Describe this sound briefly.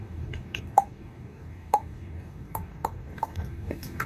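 A scatter of short sharp clicks, each with a brief falling chirp.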